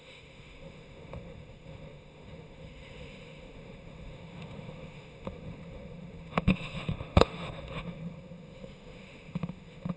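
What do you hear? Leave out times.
Water rushing along the hull of a sailing yacht moving through a choppy sea, a steady rush of noise.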